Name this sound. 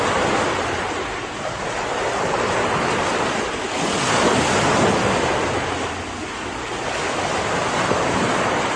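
ocean waves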